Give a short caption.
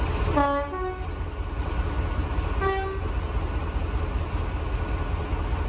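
Diesel locomotive horn sounds two short blasts.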